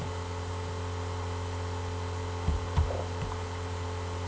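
Steady low electrical hum, like mains hum picked up in the recording, with two faint low thumps about two and a half seconds in.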